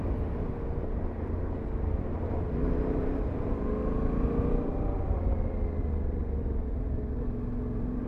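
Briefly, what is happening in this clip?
Yamaha Ténéré 700's parallel-twin engine running under way.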